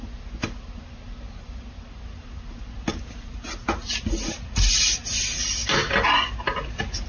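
Paper planner pages being handled and slid across a tabletop: a few light taps, then a stretch of rustling and rubbing about two thirds through that ends in one sharp tap.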